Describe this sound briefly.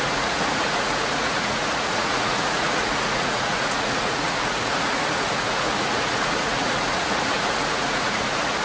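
Steady rain falling, an even hiss that holds at the same loudness throughout, with faint drop ticks in it.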